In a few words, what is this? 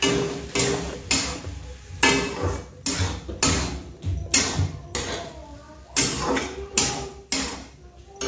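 ladle and wok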